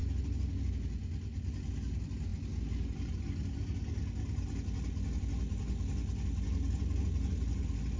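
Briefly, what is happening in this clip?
Truck engine idling with a steady deep rumble.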